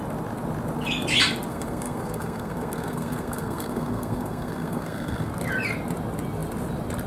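Young feral pigeon squeaking twice: a short high-pitched squeak about a second in, the loudest sound, and a fainter one about five and a half seconds in, over a steady low background hiss.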